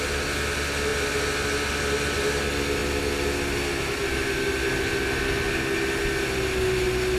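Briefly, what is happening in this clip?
Jet boat engine running steadily under way upriver, a constant drone that rises and falls a little in pitch, over the rush of water and wind.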